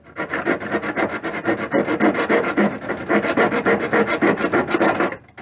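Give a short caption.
Hand-held metal tool scraping rapidly back and forth under a 1992 Ford F-150's dash, cleaning away the remains of the broken dash bracket mount by hand.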